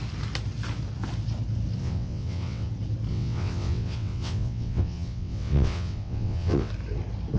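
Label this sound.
rustling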